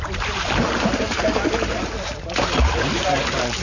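Hand splashing and slapping the river surface, the signal that calls pink river dolphins in for food. A loud low thump comes near the three-second mark.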